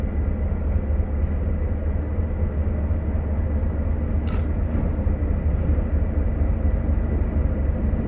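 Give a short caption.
Two diesel locomotives, a D12E and a D11H, running with a deep, rapidly pulsing engine rumble that grows slowly louder as the freight train approaches inside a railway tunnel.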